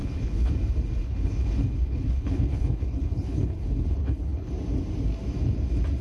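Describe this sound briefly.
High-speed passenger train running on the rails: a steady low rumble with a few faint clicks now and then.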